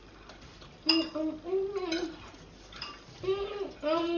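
Forks clinking and scraping on plates during a meal. Several short voiced sounds from a person come between the clinks, in the second half most of all.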